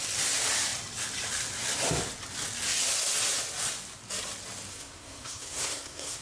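Thin plastic film crinkling and rustling in several bursts as it is pulled off a bowl of dough, with a single dull knock about one and a half seconds in.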